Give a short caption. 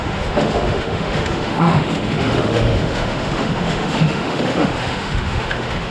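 Choppy water lapping against a fishing boat's hull: a steady wash with a couple of faint knocks.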